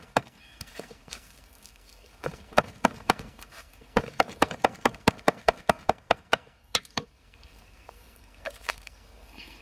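Cleaver chopping and mincing snake meat with chili and herbs on a thick wooden chopping block. It goes in quick, even runs of several strikes a second, with short pauses between, and stops about seven seconds in. After that there are only a few light taps.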